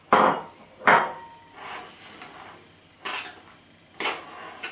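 A spoon knocking sharply against a glass mixing bowl twice, then scraping and clinking in short strokes as it stirs a thick, rough muffin batter.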